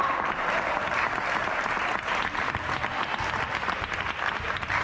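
Spectators applauding: many hands clapping fast and overlapping, with a slight dip about two seconds in.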